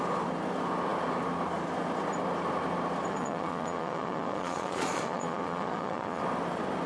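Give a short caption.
Inside a 2002 Blue Bird CS transit bus on the move: its Cummins ISC inline-six diesel runs at a steady pace, with road noise. A few sharp clicks of cabin rattle come through.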